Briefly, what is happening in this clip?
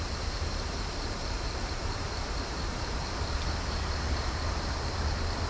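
Steady outdoor drone of insects, with thin constant high-pitched tones over an even hiss and a continuous low rumble underneath.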